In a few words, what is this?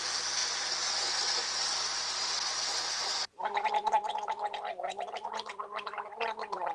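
gargling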